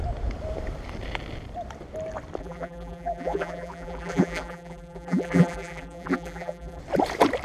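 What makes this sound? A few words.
water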